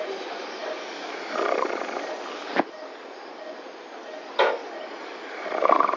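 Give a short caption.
Operating-room background: a steady hiss with a faint, rapid pulsing.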